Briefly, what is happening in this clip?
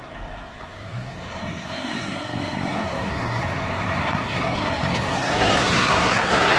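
Subaru Outback driving up a gravel track and passing close by: engine note and tyres crunching on gravel grow steadily louder.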